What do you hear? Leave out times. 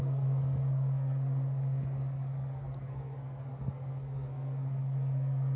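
A steady low hum that swells and fades slowly.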